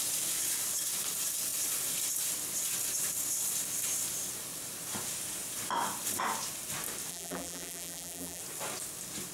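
Rice poured into a frying pan of onion in hot oil, sizzling and crackling as it is stirred with a wooden spoon: the rice toasting at the start of a risotto. The sizzle slowly dies down, with two sharp knocks close together about five and a half seconds in.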